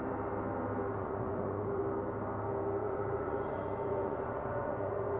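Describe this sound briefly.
Large gongs, among them a Paiste gong and a Mars planet gong, rolled with soft felt mallets: a dense, unbroken wash of overlapping ringing tones.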